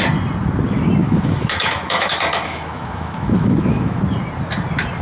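Small metal clicks and clinks of a bolt, nut and open-end wrench being handled while a bumper is bolted onto a generator's steel frame: a few scattered taps, with a quick cluster about two seconds in, over a low steady background rumble.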